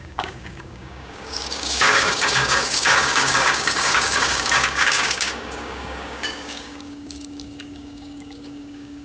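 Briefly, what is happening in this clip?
Kitchen sounds of crispy fried oyster mushrooms being made.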